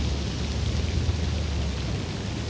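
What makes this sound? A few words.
ambient noise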